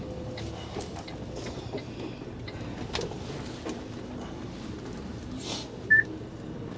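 Low, steady hum of an Iveco HGV's diesel engine heard from inside the cab as the lorry rolls slowly into a yard, with a few faint clicks and one short beep late on.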